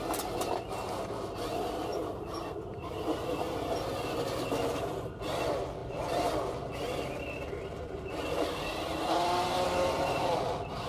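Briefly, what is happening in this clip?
Radio-controlled model tank with plastic motor and gears running.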